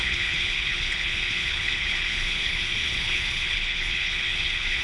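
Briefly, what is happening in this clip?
Wind rushing over the microphone of a sport motorcycle at road speed, with a faint steady engine note underneath.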